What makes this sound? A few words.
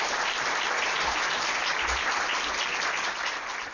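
applause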